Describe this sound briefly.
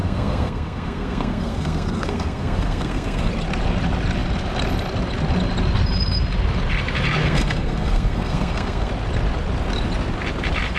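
Steady low rumble of wind buffeting a moving microphone, over general city street noise.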